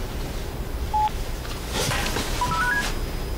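Smartphone beeps as a call is placed: one short beep, then about a second and a half later a quick run of short beeps stepping up in pitch. A soft click falls between them.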